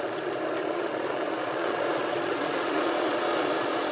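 Column drill press motor running on a frequency inverter while its speed is turned steadily up toward maximum. A steady machine hum and whine that grows slightly louder.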